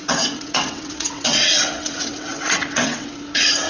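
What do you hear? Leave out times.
Metal slotted spoon scraping and knocking against a nonstick kadai as fried cashews and raisins are scooped out of ghee, in several short strokes over a faint, steady sizzle of hot ghee.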